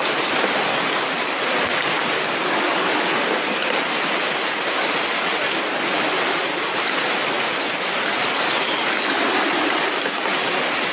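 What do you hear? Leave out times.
A steady, high-pitched insect chorus that wavers gently in pitch.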